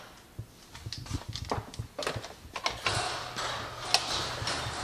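An interior door opening and footsteps, with a few knocks and clicks, then about three seconds in a garage door opener starts running with a steady mechanical hum.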